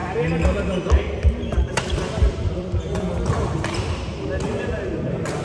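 Badminton rally: several sharp cracks of rackets striking the shuttlecock, a second or two apart, with players' footfalls thudding on the court in a large echoing hall.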